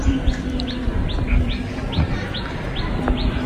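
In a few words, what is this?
bird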